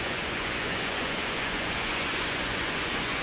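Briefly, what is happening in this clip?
Steady rush of a swollen, muddy river pouring fast over rocks toward the Blangsinga waterfall, running high and brown after a night of rain.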